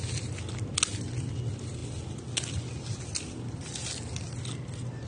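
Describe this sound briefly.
Lemon tree being pruned by hand.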